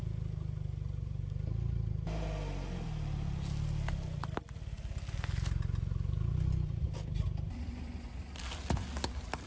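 Car engine running low while a tyre rolls slowly over objects on asphalt, crushing them with sharp cracks and crunches, a few about halfway through and a cluster near the end.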